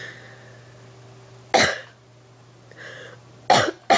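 A person with a cold coughing: two short, sharp coughs about two seconds apart, each after a softer intake of breath, over a low steady hum.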